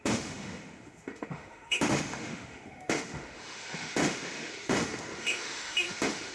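Aerial firework shells bursting overhead: about ten sharp bangs, coming closer together in the second half, with a steady crackling hiss from the falling stars between them.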